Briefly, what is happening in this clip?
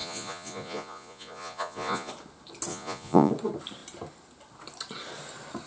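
Metal knives and forks clinking and scraping on ceramic dinner plates, with scattered sharp clinks.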